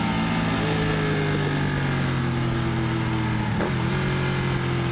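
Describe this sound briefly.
Sport motorcycle engine at hard throttle on track. The revs climb steadily in each gear and fall away at each shift or braking point, several times over.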